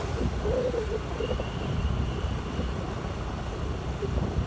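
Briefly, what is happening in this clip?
Steady ride noise from a moving Honda Activa 5G scooter: road and engine noise under a low wind rumble on the microphone.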